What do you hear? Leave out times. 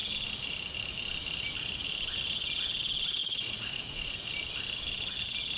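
Night chorus of singing insects.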